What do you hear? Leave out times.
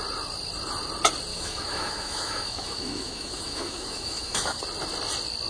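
Insects, likely crickets, keeping up a steady high-pitched trill, with three faint clicks spread through it.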